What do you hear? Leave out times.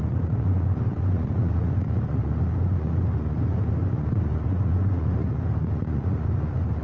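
Cruiser motorcycle running at a steady highway cruising speed: an even low engine hum mixed with constant wind and road rush, with no change in revs.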